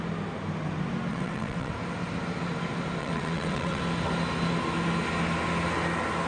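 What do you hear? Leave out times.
A CrossCountry Class 220 Voyager's diesel engines run with a steady low drone that slowly fades. After an abrupt cut, a GWR Class 165 Turbo diesel unit approaches and runs close past, its engine note building with a higher steady whine over a low drone.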